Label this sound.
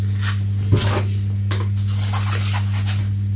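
electrical hum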